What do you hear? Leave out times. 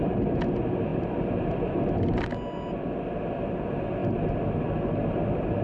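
Steady road rumble of a vehicle driving: engine and tyre noise. A single sharp click comes late on, and the rumble is briefly lower after it.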